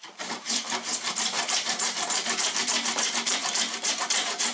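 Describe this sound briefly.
Hand saw cutting through PVC pipe in fast, even back-and-forth strokes, with two short pauses.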